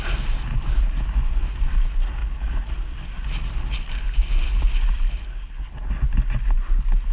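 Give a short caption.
Wind buffeting the helmet-mounted camera's microphone and tyres running on dry dirt and gravel as a downhill mountain bike descends at speed.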